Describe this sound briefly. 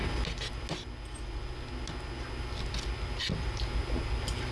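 Spoon and fork clicking and scraping on a ceramic plate of rice, in short scattered strokes, with a few longer scrapes, over a steady low hum.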